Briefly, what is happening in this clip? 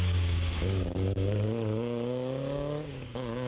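Rally car engine revving hard through the gears on a wet tarmac stage, the revs climbing and dropping at each upshift.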